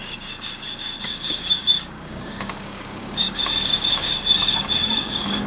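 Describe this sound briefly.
Car cabin noise while driving: engine and road rumble that grows louder as the car picks up speed.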